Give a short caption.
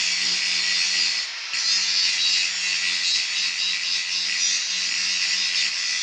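Electric angle grinder with its disc against the steel hoe blade, grinding the metal: a steady motor hum under a harsh grinding hiss.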